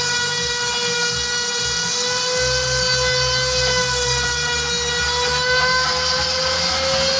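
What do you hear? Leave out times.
Corded rotary tool working as the spindle of a home-made milling machine, running with a steady high whine. Its pitch dips briefly a couple of times, and a lower hum comes and goes underneath.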